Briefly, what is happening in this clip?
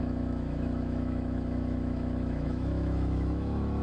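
BMW F80 M3's S55 twin-turbo inline-six running at cold-start high idle, heard at the quad tailpipes through SSR downpipes and the stock exhaust.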